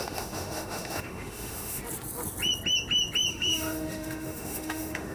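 A bird calling: a quick run of about five short chirps about two and a half seconds in, over faint clicks and scrapes.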